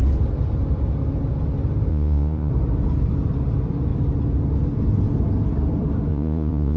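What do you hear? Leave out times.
Steady low rumble of a minibus's engine and tyres on the road, heard from inside the passenger cabin.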